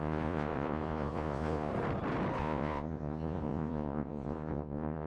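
Drift cars sliding with tyres smoking: engines revving and tyres screeching, under heavy wind noise on the microphone. About two and a half seconds in, the sound changes abruptly and loses its highest part.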